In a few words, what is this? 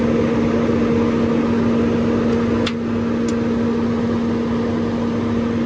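fan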